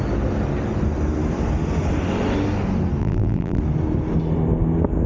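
Road traffic: motor vehicles running past with a steady low engine rumble.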